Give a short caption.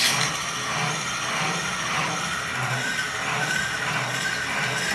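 Hand-cranked bench grinder's wheel grinding the steel edge of a mini-machete.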